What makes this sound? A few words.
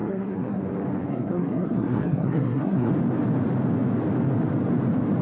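aircraft engine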